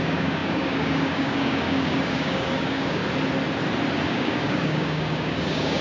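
Steady rumble and hiss of construction machinery and city traffic, with a low engine hum that comes and goes; near the end a higher steady tone joins in.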